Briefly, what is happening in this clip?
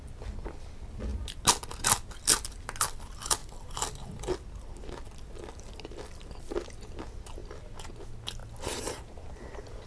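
Close-miked eating: crisp papad crunched in loud bites.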